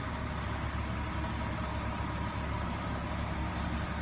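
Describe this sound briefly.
Idling fire apparatus at the scene: a steady diesel engine idle with a steady whine.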